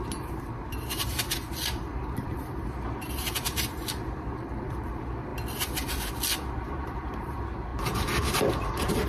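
Kitchen knife slicing apple and tomato on a plastic cutting board: short bursts of crisp cutting strokes every couple of seconds, with one sharper knock of the blade near the end.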